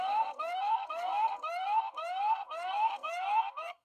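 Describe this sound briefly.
Aqara HomeKit hub's built-in alarm siren ('safety accident' sound), set off by opening the paired Zigbee door and window sensor.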